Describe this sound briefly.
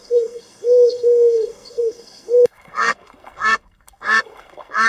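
A sequence of different animal calls.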